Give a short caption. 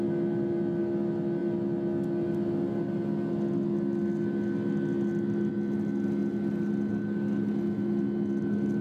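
Boeing 757-200's jet engines at takeoff thrust, heard inside the cabin: a loud, steady drone with two strong low hum tones as the airliner lifts off and climbs.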